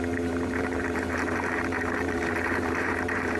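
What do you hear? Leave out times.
XWOW R2 robot vacuum's base station washing the mop pads.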